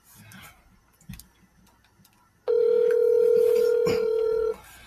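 Ringback tone of an outgoing phone call: one steady ring lasting about two seconds, starting a little over two and a half seconds in, while the other end has not yet answered.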